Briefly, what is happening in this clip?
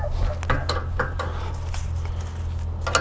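Metallic clicks and knocks of hydraulic hose quick-couplers being handled and pushed into a tractor's rear hydraulic valve block. The clicks come irregularly.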